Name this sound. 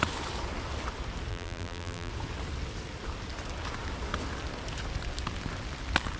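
rain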